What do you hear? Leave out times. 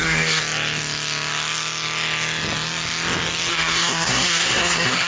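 Modified garden-tractor pulling engine running at high revs under load while dragging a weight-transfer sled.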